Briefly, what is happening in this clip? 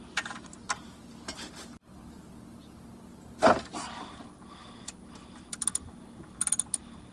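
Ratchet and 13 mm socket working the oil drain bolt loose.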